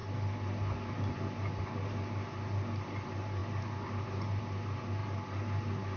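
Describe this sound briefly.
Luxor WM 1042 front-loading washing machine turning its load of laundry and water in the drum: a steady low hum, with scattered light clinks and knocks against the door glass.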